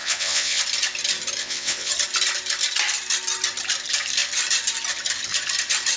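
Metal wire whisk beating a thin liquid in a glass bowl: a fast, even run of clicks as the tines strike the glass, several a second, stopping abruptly at the end.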